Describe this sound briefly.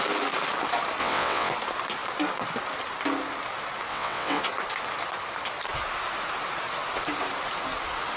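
Steady rain falling through woodland, with close drops and drips tapping sharply at irregular intervals.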